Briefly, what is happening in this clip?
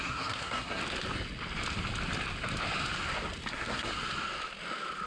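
Specialized Enduro full-suspension mountain bike descending a loamy dirt trail: continuous tyre noise on the dirt with frequent rattles and knocks from the bike over bumps, and wind on the microphone.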